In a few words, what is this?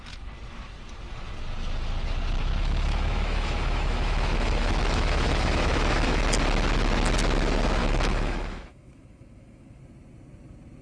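diesel locomotive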